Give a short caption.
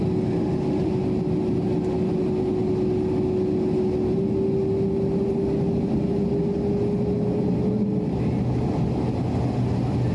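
Boeing 767-400ER cabin noise.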